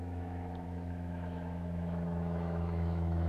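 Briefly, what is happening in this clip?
Toyota Tacoma's engine idling, a steady low hum heard from inside the cab.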